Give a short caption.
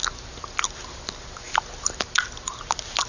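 Chewing gum being chewed close up.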